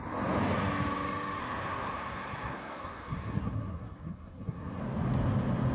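MGF roadster driving with the roof down: its four-cylinder engine holding a steady note under wind and road noise. The sound swells in the first second, fades to a low point about four and a half seconds in, then builds again.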